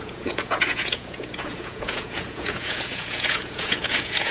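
Close-miked chewing and mouth sounds of a person eating pizza: wet smacks and clicks, with a paper napkin wiped across the mouth near the end.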